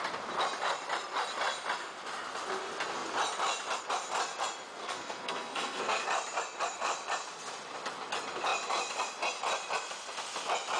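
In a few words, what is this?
freight train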